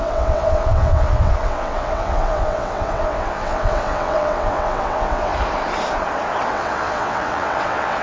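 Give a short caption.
Approaching diesel train: its rail and wheel noise grows steadily louder.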